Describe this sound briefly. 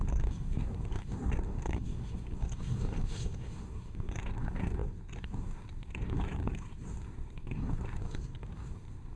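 Calico cat purring steadily close to the microphone.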